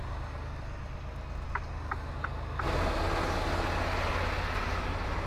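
Semi-truck diesel engine idling steadily, with a few light clicks about two seconds in. About three seconds in the sound suddenly gets louder, with a steady hiss over the engine.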